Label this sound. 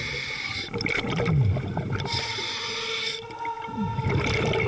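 underwater bubbles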